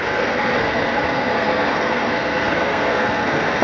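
Steady background noise, an even hiss with a few faint humming tones, holding level without change.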